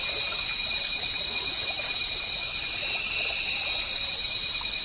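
Chorus of night insects in the forest: continuous high-pitched trilling in several overlapping pitches, holding steady throughout.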